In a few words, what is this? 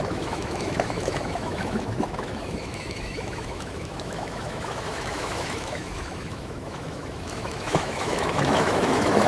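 waves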